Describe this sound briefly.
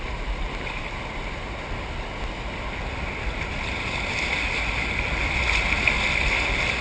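Rushing, splashing water of a shallow river riffle as a kayak runs through it.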